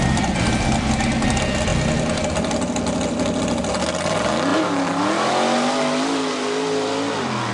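Pro modified mud truck running steadily, then revving up about four seconds in as it launches into the mud pit, its pitch rising and wavering before it falls back near the end.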